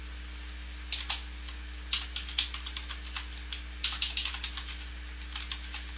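Typing on a computer keyboard: a couple of keystrokes, then short runs of keys, with a quicker flurry in the second half as a word is typed out. A faint steady electrical hum lies underneath.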